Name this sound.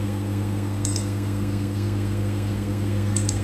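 computer mouse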